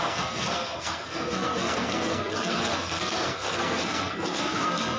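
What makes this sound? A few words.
rubbing wood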